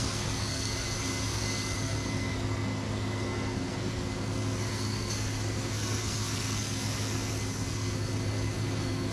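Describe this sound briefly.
Case IH Axial-Flow combine harvesters running steadily at harvest, a stack of steady engine tones.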